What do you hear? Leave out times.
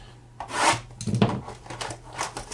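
Trading cards and a foil pack wrapper being handled.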